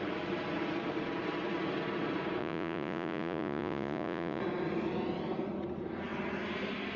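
Turbine-powered scale model Hughes 500 helicopter with a PHT-3 model turbine and five-blade main rotor flying past: a steady turbine and rotor sound. Its tone sweeps as it passes overhead about five and a half seconds in.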